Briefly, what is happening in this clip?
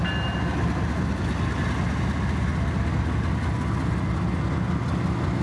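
Norfolk Southern GE ES44DC diesel locomotives passing close by, engines running with a deep steady drone.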